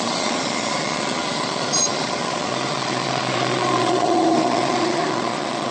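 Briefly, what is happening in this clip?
Air compressor running steadily to feed a paint spray gun.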